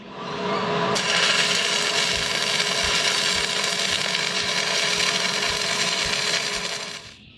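Stick (arc) welding a steel bracket: a steady crackling hiss from the arc that strikes up about half a second in and cuts off near the end.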